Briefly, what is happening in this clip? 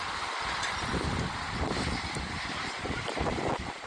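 Strong, gusty wind rushing and buffeting the microphone, with a low rumble that swells and drops from gust to gust.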